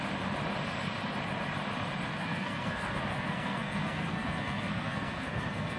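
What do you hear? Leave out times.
Bell 212 twin-turbine helicopter running on the ground with its rotors turning: a steady fast rotor beat under a high turbine whine that creeps slightly up in pitch.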